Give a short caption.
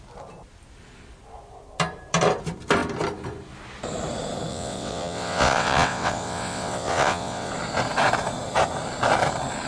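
Irregular knocks and clicks of things being handled.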